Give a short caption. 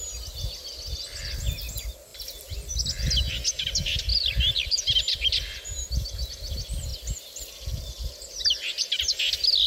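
Small songbirds singing, many quick chirps and trilled phrases going on throughout, over an uneven low rumble of wind on the microphone.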